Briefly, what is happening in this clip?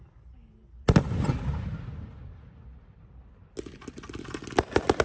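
Fireworks display.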